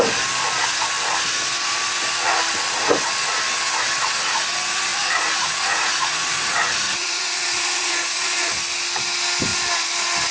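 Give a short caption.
Angle grinder fitted with a sanding disc running at a steady high whine, sanding wooden dowels and small blocks with a scraping hiss.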